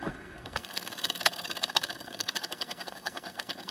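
Fingernail scratching the coating off a paper lottery scratch card in quick repeated strokes, starting about a second in.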